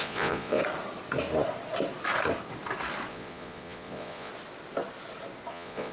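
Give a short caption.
A utensil scraping and tapping a crumbly almond-meal and butter crust mixture out of a stainless steel mixing bowl into a metal baking pan.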